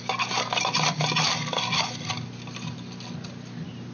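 A hand stirring through folded paper slips in a round metal tin, with a quick run of light rustles, clicks and scrapes against the metal for about two seconds before it dies down.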